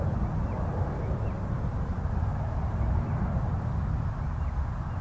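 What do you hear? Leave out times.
Jet airplane flying past.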